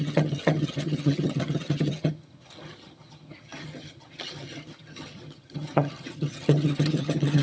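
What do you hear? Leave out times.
Wooden paddle stirring fabric softener into a hot soap solution in a plastic basin: liquid swishing, with the paddle scraping and knocking against the basin. It comes in two bouts of brisk stirring.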